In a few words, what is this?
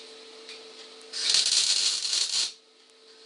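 welder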